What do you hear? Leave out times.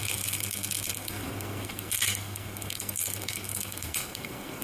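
A plastic opening pick prying the cracked glass digitizer off a Huawei Y550 phone.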